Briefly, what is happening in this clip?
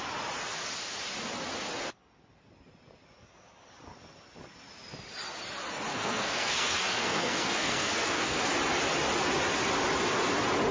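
Fighter jet engines at full thrust during catapult launches off an aircraft carrier's deck.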